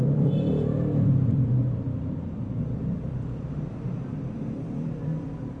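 A low rumble, loudest over the first two seconds and then weakening.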